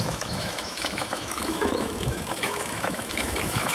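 Mountain bike rolling along a rough dirt singletrack, with irregular small clicks and rattles from the bike over the bumps and a steady low noise from the tyres on the dirt.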